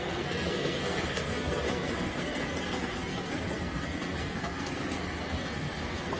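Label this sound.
model train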